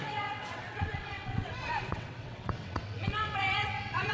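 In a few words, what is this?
voice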